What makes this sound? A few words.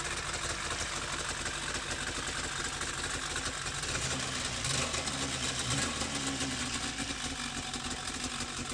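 snowmobile engine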